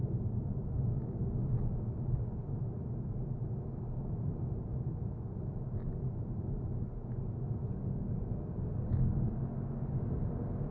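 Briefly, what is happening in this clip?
Steady low rumble of a car driving at road speed, tyre and engine noise heard inside the cabin, with a few faint clicks.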